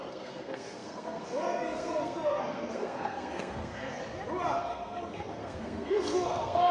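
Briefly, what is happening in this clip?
Voices calling out in a large, echoing sports hall, with a few sharp thumps from blows or feet landing on the mat.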